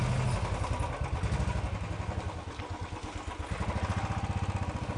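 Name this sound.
motorcycle engine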